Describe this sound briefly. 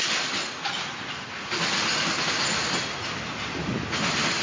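A CSX mixed freight train of tank cars, covered hoppers and boxcars rolling steadily past.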